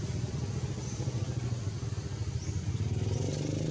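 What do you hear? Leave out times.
A motor vehicle engine running steadily.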